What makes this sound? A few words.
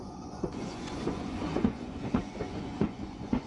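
train wheels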